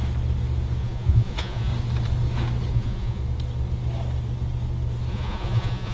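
Steady low room hum with a few faint short clicks and no speech.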